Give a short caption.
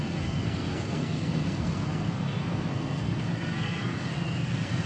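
Road traffic: a steady engine drone of passing and idling vehicles.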